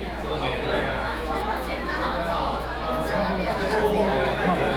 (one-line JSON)
{"title": "Ami Hotel, Taipei - Dine together", "date": "2013-06-29 18:55:00", "description": "Artists from different countries are dinner, Sony PCM D50 + Soundman OKM II", "latitude": "25.06", "longitude": "121.53", "altitude": "10", "timezone": "Asia/Taipei"}